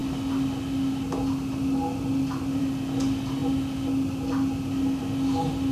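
Electric potter's wheel running with a steady motor hum, with a few faint clicks as wet hands work the clay on the spinning wheel head.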